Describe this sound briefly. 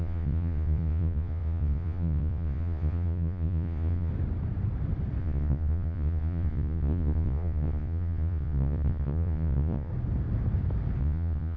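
Loud wind buffeting the microphone of a camera on a bicycle descending a highway hill at high speed: a steady low rumble that flutters in gusts.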